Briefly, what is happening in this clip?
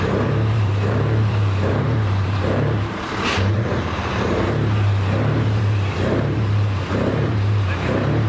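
A large engine running steadily with a low hum.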